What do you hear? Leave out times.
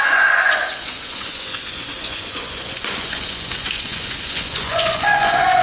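Fish fillets sizzling steadily on a cast-iron grill pan. Over this, roosters crow several times.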